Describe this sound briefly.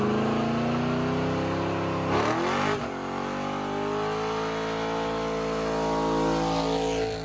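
Chevrolet squarebody pickup's engine revving hard during a burnout, its pitch climbing.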